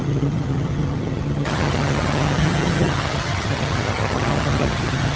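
Steady rushing roar of the Niagara River's churning whitewater rapids. About one and a half seconds in, the sound switches abruptly to a different recording. Before that a low steady hum lies under the water noise; after it the rushing is fuller and brighter, with a brief low rumble around three seconds in.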